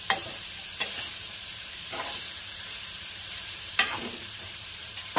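Sliced spine gourd frying in oil in a metal kadai with a steady sizzle, stirred with a steel spatula that scrapes the pan about six times, the loudest scrape near the end.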